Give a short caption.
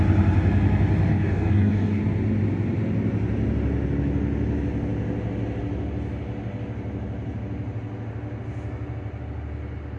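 Class 66 diesel locomotive's two-stroke V12 engine heard from a passing train's open window, over the clatter of the carriages.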